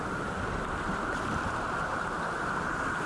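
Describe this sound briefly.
Fast white water rushing and churning down a concrete rafting-slide channel, heard close to the water surface with wind buffeting the microphone.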